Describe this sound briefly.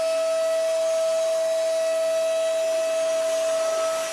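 CNC milling machine taking finishing passes over a polished metal part with a ball-nose end mill.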